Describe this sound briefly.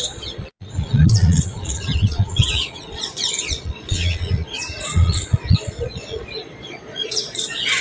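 Many small birds chirping, short high calls scattered throughout.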